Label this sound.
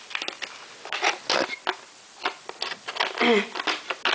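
handling noise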